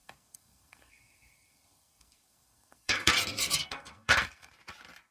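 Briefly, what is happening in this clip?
A few faint light ticks.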